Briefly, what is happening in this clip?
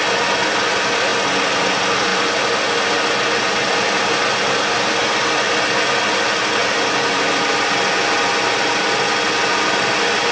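Knee mill running steadily with the edge finder in its spindle.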